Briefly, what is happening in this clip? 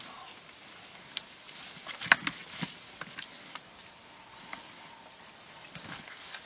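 Two African buffalo bulls fighting with their heads locked: scattered sharp knocks and clatter of horns and bodies clashing.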